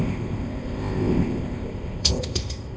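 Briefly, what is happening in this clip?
Hands scraping and digging potting soil out from around a bonsai's roots.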